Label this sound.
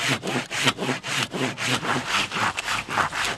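hand saw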